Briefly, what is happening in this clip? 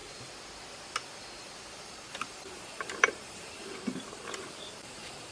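Metal engine parts and hand tools clinking and knocking on a workbench while a greasy single-cylinder engine block is taken apart.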